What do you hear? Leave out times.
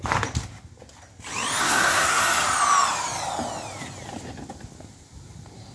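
A few knocks on wood.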